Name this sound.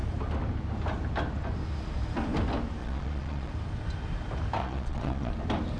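excavator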